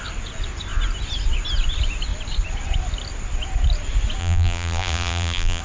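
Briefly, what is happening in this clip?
Birds chirping and calling in short notes over a steady high hiss.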